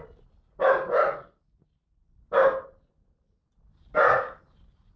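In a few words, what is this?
dog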